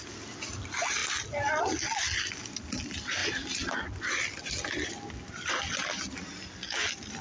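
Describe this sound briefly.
Footsteps crunching and rustling on dry grass and pine needles, in an irregular run of steps.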